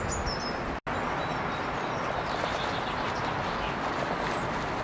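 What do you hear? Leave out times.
Woodland ambience: a steady background hiss with scattered thin, high chirps of small birds.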